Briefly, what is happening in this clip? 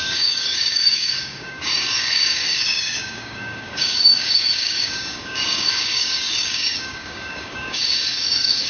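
Coal hopper cars of a BNSF unit coal train rolling past, wheels and rails giving a steady high-pitched squeal over the rolling rumble.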